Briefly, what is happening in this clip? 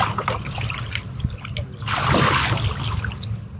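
Water splashing and trickling.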